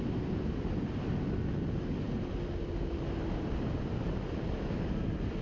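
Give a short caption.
Honda CBR1000RR's inline-four engine held at high revs at speed, under heavy wind rush on the microphone.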